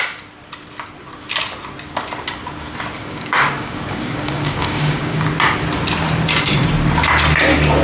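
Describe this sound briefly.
Irregular small clicks, clinks and clatter of a plastic hoist pendant control and small parts being handled and taken apart on a metal workbench, with a steady faint hum underneath.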